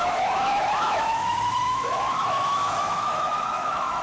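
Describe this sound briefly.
Police vehicle siren sounding a slow wail.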